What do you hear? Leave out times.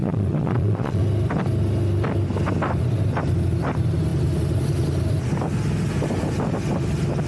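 Ducati motorcycle engine running at steady low revs while riding slowly.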